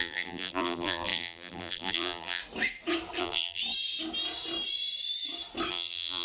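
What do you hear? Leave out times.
Piglets squealing loudly and without pause as they are caught and held for iron injections and tail docking.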